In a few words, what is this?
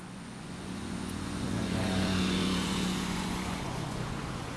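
vehicle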